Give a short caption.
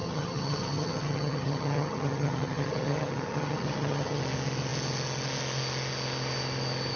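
A farm tractor's diesel engine running hard under load while pulling the weight sled, with a steady high whine over the engine note.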